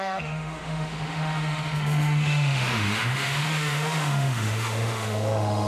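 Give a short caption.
Honda rally car engine revving hard, its pitch climbing and dropping again and again with gear changes and lifts, over rushing tyre noise.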